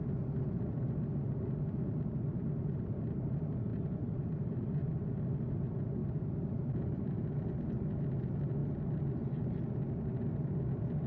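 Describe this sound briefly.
Steady in-flight cabin noise of an Airbus A330-900neo: an even, low rumble of its Rolls-Royce Trent 7000 engines and the airflow around the fuselage, heard from inside the cabin.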